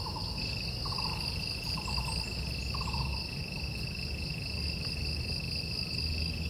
中路坑, 桃米里 - Sound of insects and birds
In the woods, Sound of insects, Bird sounds
Zoom H2n MS+XY
6 May 2016, 07:21